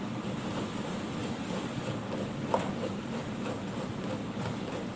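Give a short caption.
Vegetable being rubbed on a metal box grater into a plastic basin.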